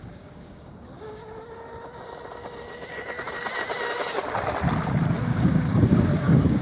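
Mini RC powerboat's brushless electric motor, run on a single-cell LiPo, whining at a steady pitch as the boat speeds across the water, growing louder. About four and a half seconds in, a rough rushing noise joins it.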